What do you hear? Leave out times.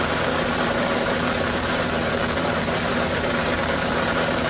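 Pitts Special aerobatic biplane's piston engine and propeller droning steadily in level flight, heard from inside the cockpit.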